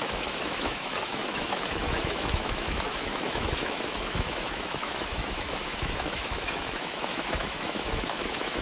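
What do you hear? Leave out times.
Steady rain falling, a dense even hiss of drops.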